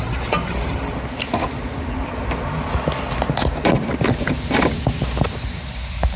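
Handling noise from a handheld camera moved about under a car: irregular clicks and knocks, densest about three to three and a half seconds in, over a low rumble.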